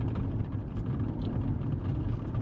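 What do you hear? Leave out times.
Steady low rumble of a car's engine and road noise heard inside the cabin from the back seat.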